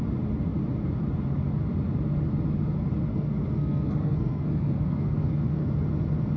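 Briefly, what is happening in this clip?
Steady cabin noise of a jet airliner on approach to landing: turbofan engines and rushing airflow heard from inside the cabin.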